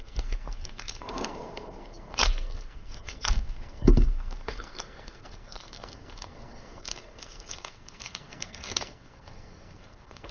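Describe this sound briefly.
Trading-card pack wrapper being torn open and crinkled by hand.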